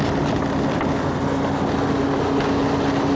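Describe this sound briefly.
Wind buffeting the microphone on the deck of a sailing schooner.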